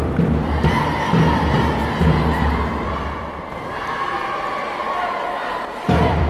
Court-St.-Étienne, Belgique - Parc à Mitrailles
Extremely loud shoutings from scouts, at the end of a very big race called K8strax.